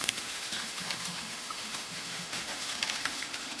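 Footsteps and a few sharp knocks on a wooden stilt-house floor, over a steady rush of flowing water from a nearby stream and waterfall.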